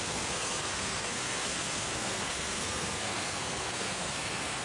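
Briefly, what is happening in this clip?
Waterfall and white-water stream rushing: a steady, even hiss of falling water.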